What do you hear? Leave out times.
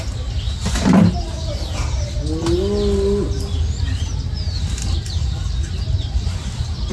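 Iron plates of a handheld dumbbell knocking during one-arm rows.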